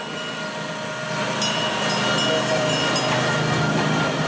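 Kiddie barrel train passing, its motor running steadily with the barrel cars rolling along; it gets louder about one and a half seconds in as it comes closest.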